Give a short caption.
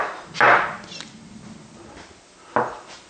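Ceramic cupping bowls being picked up and set down on a wooden butcher-block counter: six short, sharp knocks at irregular intervals.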